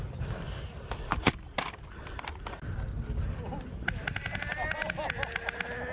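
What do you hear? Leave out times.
Airsoft rifle firing long full-auto bursts of rapid clicks.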